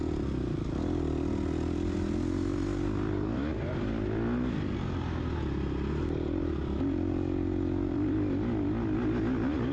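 GasGas EX250F dirt bike's 250 cc four-stroke single-cylinder engine running hard off-road, its pitch rising and falling as the throttle opens and closes.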